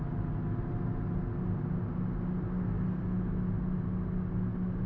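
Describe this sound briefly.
JCB Fastrac 4220 tractor's diesel engine running steadily while the tractor pushes a front snow plow, heard from inside the cab, with a faint whine that drifts slightly in pitch.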